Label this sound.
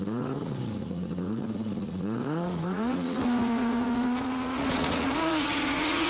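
race car engine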